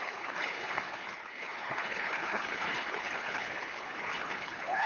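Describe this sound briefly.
Audience applauding steadily.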